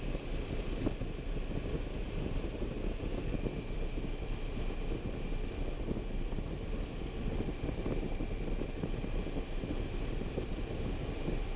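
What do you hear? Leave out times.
Motorcycle riding at road speed: steady engine noise mixed with wind noise on the camera microphone.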